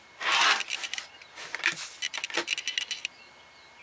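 Rotary cutter slicing through a paper-backed layer of fabric along a ruler, a short rasping stroke about half a second in, followed by a run of sharp clicks and taps.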